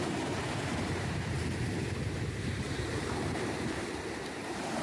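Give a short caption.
Small Black Sea waves breaking and washing up a sand-and-shell beach.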